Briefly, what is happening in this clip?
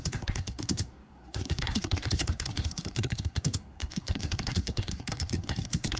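Rapid computer-keyboard typing.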